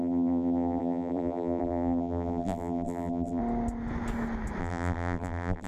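Infiniti Q50 Hybrid's V6 heard at the tailpipe through a newly fitted axle-back exhaust while driving. The engine note climbs as the car accelerates, falls at a gear change about two seconds in, then holds steady. About four seconds in the engine note fades away and rushing wind and road noise take over.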